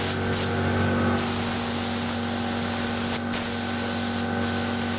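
Gravity-feed spray gun hissing as it sprays the second coat of clear lacquer over a repaired carbon-fibre panel: two short blasts, then longer passes with brief breaks between them, over a steady low hum.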